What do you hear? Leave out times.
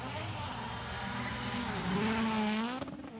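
Rally car driven hard on a gravel stage.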